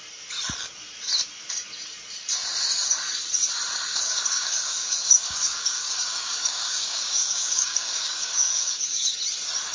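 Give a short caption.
Ultrasonic dental scaler cleaning teeth.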